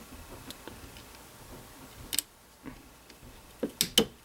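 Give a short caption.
Scattered small metallic clicks, clinks and knocks of steel pins and trigger-group parts being handled and worked into an AR-15 lower receiver.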